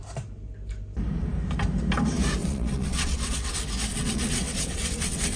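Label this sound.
gas burner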